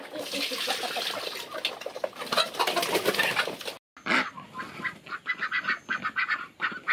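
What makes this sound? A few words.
poultry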